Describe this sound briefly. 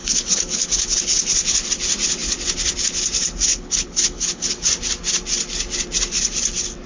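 Hand rubbing salt and green seasoning into the scaly skin of a whole triple tail fish on a wooden board.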